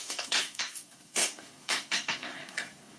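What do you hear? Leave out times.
A .22 air rifle fired into a hard disc drive.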